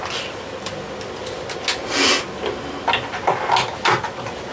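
Scattered sharp clicks and light knocks, with a short scraping rustle about halfway through, as a cordless screwdriver is picked up and set against the screws on a vacuum cleaner's metal base.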